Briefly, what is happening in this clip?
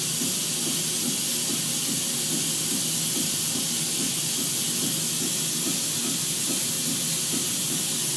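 Steady hiss of cold helium gas venting at the service turret of a GE 1.5 T MRI magnet as the magnet is ramped up, with a low flutter underneath.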